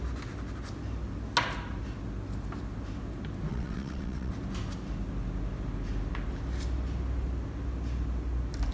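Soft pastel stick scratching and rubbing on pastel paper in short strokes, with scattered light ticks and one sharper click about one and a half seconds in.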